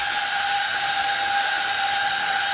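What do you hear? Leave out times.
Pressure cooker on the stove hissing steam from its valve, a steady hiss with a faint whistling tone running through it.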